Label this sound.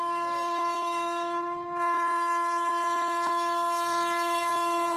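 train horn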